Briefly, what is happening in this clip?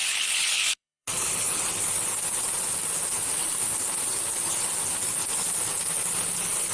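Marinated chicken pieces sizzling as they shallow-fry in hot oil in a pan.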